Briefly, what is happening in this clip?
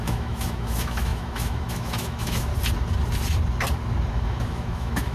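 A deck of tarot cards being shuffled by hand: an irregular run of quick, soft flicks and clicks.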